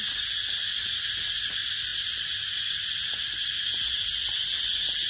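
A steady, high-pitched chorus of forest insects droning without a break.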